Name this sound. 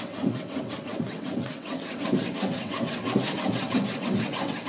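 hacksaw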